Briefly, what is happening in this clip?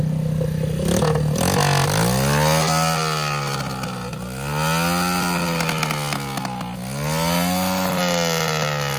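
A car's engine revving up and down over and over as it does donuts.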